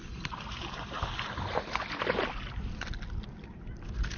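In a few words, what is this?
fish splashing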